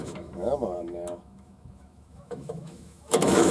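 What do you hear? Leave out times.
Small gas engine on a wheel-line irrigation mover being coaxed to start with starting fluid.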